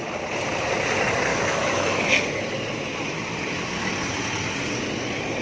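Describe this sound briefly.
Road traffic passing close by.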